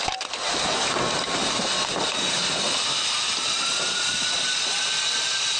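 Crash aftermath: a sharp bang just after the start and a few clattering knocks over the next two seconds, over a loud steady hiss from the wrecked vehicles. A faint whine slowly rises in pitch from about halfway.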